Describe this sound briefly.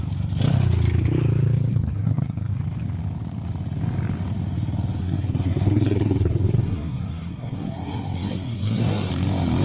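Trail motorcycle engines working hard up a steep hill climb, the revs rising and falling as the throttle is worked, with several swells as bikes come close.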